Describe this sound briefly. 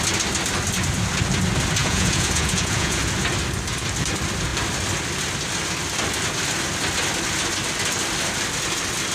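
Heavy rain pouring onto a wet street, a steady hiss with a low rumble underneath.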